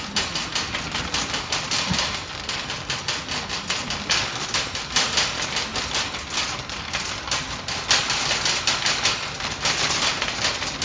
Rue Verheyden, Gare de l'Ouest, Molenbeek-Saint-Jean, Bruxelles - Weststation/Rue Verheyden-Trolley-Beat
Exploration of the street surface by walking around with a trolley, found in Rue Verheyden, near Weststation/Brussels
15 October 2016, 15:00